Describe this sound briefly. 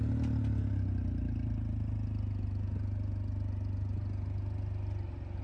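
Tinger 380 tracked amphibious ATV being driven, its three-cylinder petrol engine running with the engine speed rising and falling as it manoeuvres.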